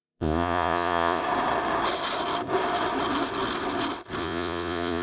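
Bench grinder wheel grinding a single-point lathe cutting tool held against it on the tool rest: a steady rasping hiss with a thin high whine running through it. It starts abruptly about half a second in and breaks off for a moment about four seconds in.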